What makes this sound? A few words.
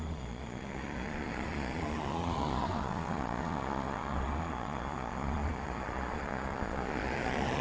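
passing car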